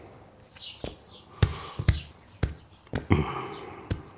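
A series of soft, irregularly spaced clicks and knocks.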